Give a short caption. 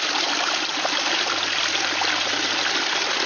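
Koi pond waterfall running: a steady rush of falling, splashing water.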